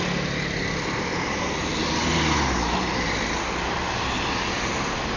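Street traffic: a motor scooter's engine passes, and a Mercedes-Benz city bus's engine winds down as it pulls in to the stop.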